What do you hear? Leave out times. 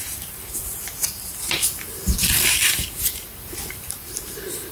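Small plastic Playmobil toy parts being handled and fitted together: faint scattered clicks and rubbing.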